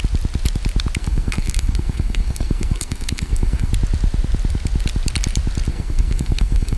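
Blizzard wind buffeting the microphone in a fast, even low pulsing, with scattered light ticks over it.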